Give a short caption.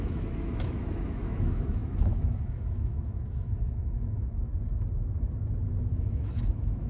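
Car running on the road, heard from inside the cabin.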